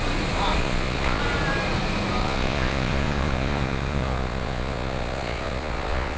walking in the Street, Pedestrian, Traffic Sound, Motorcycle sound
Binaural recordings
Zoom H4n+ Soundman OKM II